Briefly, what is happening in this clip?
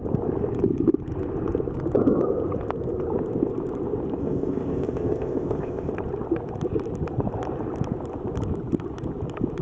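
Muffled underwater sound picked up by a submerged camera.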